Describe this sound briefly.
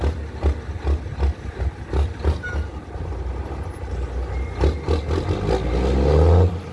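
Cummins L10 straight-six diesel in an International truck, running as the truck pulls off slowly.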